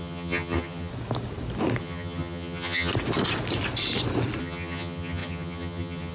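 Siamese cat eating soft wet cat food: faint, wet chewing and licking clicks, most of them bunched together about three to four seconds in.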